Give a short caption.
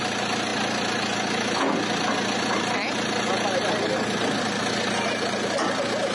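A vehicle engine idling steadily, with people's voices talking over it.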